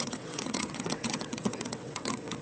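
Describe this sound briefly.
Small clicks and scrapes of a Phillips micro screwdriver turning a screw into a laptop's plastic case: a few scattered clicks.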